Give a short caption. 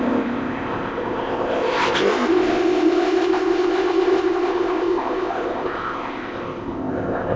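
Supercar engines at high revs on a racetrack.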